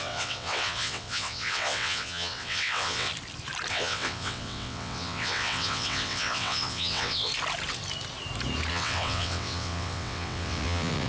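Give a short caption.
Soapy water splashing and sloshing in a plastic basin as hands scrub a baby monkey, with many small splashes throughout.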